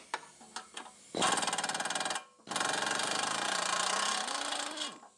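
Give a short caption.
Two bursts of a power impact wrench loosening the silencer-to-manifold bolts.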